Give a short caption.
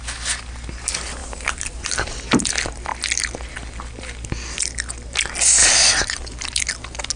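Close-miked eating sounds of fried chicken curry and rumali roti.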